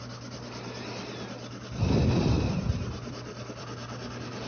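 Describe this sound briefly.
An orange coloured pencil shades paper with a faint, steady scratching.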